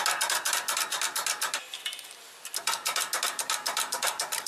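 A power tool drives a pin punch with rapid, even taps, about a dozen a second, pressing a steel valve guide into the aluminum cylinder head of a 26 HP Briggs & Stratton V-twin. The tapping stops for most of a second near the middle and then starts again.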